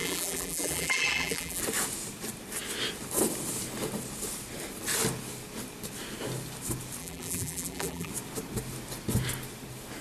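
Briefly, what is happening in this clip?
Plastic sand-castle molds being handled, tapped and set down on a tabletop while kinetic sand is pressed and broken up.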